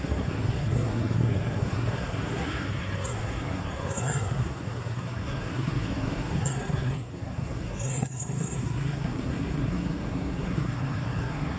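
Steady low background rumble of road traffic, with a few brief, faint high chirps near the middle and a short dip in loudness about seven seconds in.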